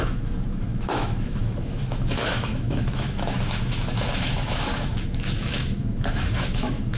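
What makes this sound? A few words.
plastic wrapper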